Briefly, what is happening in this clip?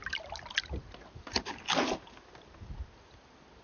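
Water splashing beside a boat as a musky is released by hand and swims off.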